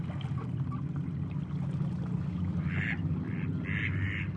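Mallards quacking: a quick run of short, harsh quacks starting about halfway through, over a steady low hum.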